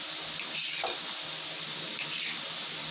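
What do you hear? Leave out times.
Kitchen knife cutting a rope of dough into pieces on a floured work surface.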